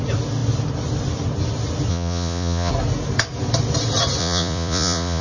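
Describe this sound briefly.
Metal wok ladle stirring and scraping fried rice around a steel wok.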